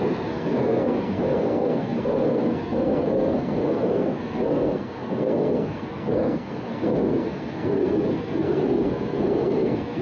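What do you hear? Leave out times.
Wind buffeting the microphone of a camera on a moving bicycle: a loud, steady rushing noise that swells and dips irregularly.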